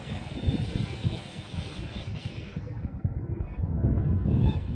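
Sea wind buffeting the phone's microphone over the wash of surf breaking on a sandy beach; the hiss of the surf drops off for a moment a little past halfway.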